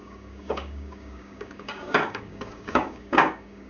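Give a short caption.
Engine parts and tools being picked up and handled on a bench: a handful of separate clinks and knocks.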